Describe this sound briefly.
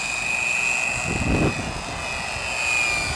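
A Lite Machines Corona fixed-pitch RC helicopter in flight on its Mega 16/15/4 brushless electric motor, giving a high steady whine that wavers slightly in pitch.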